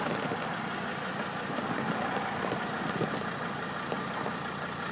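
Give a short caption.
Volvo XC70 D5's five-cylinder turbodiesel running at low speed as the car crawls over gravel.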